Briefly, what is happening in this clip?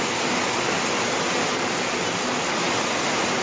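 EMS-UT70 automatic express-mail envelope forming machine running: a loud, steady, dense machine noise from its rollers and drive, with no distinct beat.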